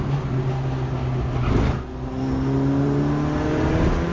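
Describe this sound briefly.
Dallara Stradale's turbocharged 2.3-litre four-cylinder engine heard from inside the cabin, pulling hard on track.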